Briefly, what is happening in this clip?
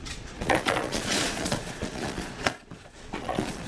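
Small knife blade slitting packing tape along a cardboard shipping box, with irregular scraping, rubbing and tearing as the tape and cardboard are worked open.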